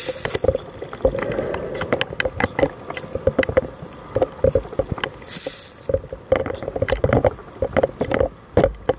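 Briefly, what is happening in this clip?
Dolphins heard underwater: thin high whistles sweeping up and down, mixed with rapid clicks and click trains, and a few louder rushing hisses.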